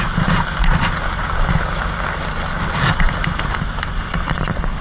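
Four-wheel-drive truck driving over a stony shingle beach: a steady low rumble of engine and drivetrain, broken by irregular knocks and clatters as the tyres roll over rocks and the truck jolts.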